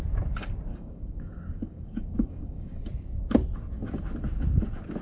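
Wind buffeting the microphone as a low, uneven rumble, with a few scattered sharp clicks and knocks of handling. The loudest click comes a little before three and a half seconds in.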